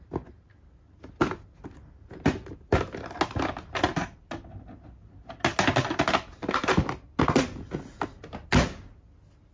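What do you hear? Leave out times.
Plastic VHS clamshell cases clacking and rattling as they are picked up, handled and set down: irregular clicks and knocks in short clusters with quiet gaps between.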